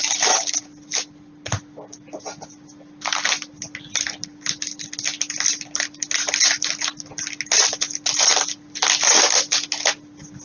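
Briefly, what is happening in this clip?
Cellophane-wrapped trading card packs and cards handled with gloved hands: crinkling wrappers and cards sliding against each other in short, irregular bursts of rustling. A faint steady hum lies underneath.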